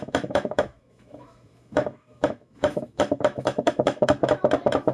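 Rapid, even tapping of a utensil against the rim of a blender jar, about six knocks a second, to knock sticky dip off it. The tapping stops about a second in and picks up again a second later.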